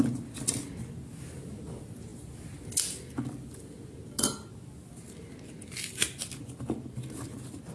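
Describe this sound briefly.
Green peppers being sliced by hand with a knife over a plastic food-processor bowl: scattered, irregular crisp cuts and snaps, with pieces dropping into the bowl.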